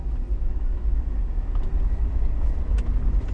Sound effects > Vehicles
Jeep-4xe-Highway-Binaural-F2025
Door open & close, click of the seatbelt, car starting, door locks, car drives on highway. Recorded with a binaural microphone and a Zoom H6.
jeep, starting, highway, door, hybrid, driving